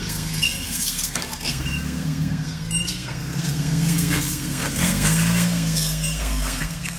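4x4 engine running at low revs, its pitch rising and falling, with scattered knocks and short high squeaks over it.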